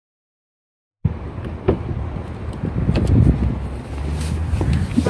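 Dead silence for about a second, then a low rumble with scattered clicks, knocks and rustling from a person moving into a car's driver seat while holding the phone.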